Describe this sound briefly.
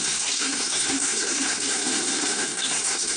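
Bathroom sink tap turned on and running, water splashing steadily as freshly bleached hair strands are rinsed under it to wash out the lightener.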